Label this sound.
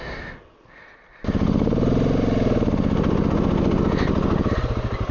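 motorcycle engine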